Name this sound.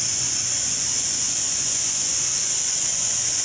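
cicada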